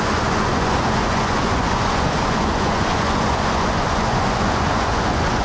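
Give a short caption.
Motorcycle cruising at steady highway speed: a steady engine note under a loud, even rush of wind and road noise.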